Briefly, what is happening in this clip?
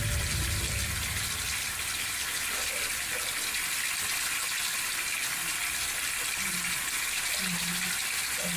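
A steady rushing hiss, like water running from a tap.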